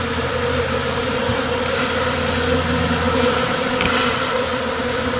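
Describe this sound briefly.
A swarm of bees buzzing around a blooming bush: many wings together making a steady, even hum.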